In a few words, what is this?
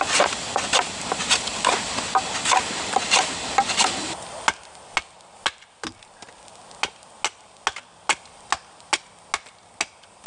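axe chopping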